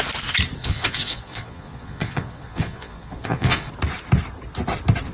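Paper stickers being peeled and pressed onto a planner page: scattered light taps, clicks and paper rustles.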